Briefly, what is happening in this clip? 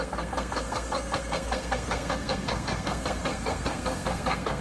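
Diesel engines of heavy construction machinery running steadily, with a rapid, even knocking rhythm.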